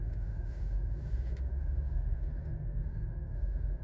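Steady low rumble of a car heard from inside its cabin: engine and road noise as it drives.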